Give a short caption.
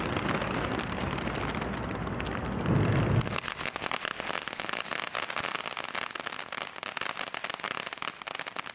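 Standard Fireworks 'House Party' fountain firework spraying sparks with a steady hiss.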